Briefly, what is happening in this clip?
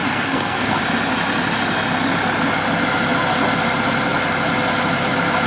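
Diesel tractor engine running steadily under load while driving a chain trencher that digs through the soil.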